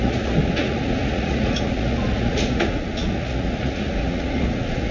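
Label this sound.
spoon on glass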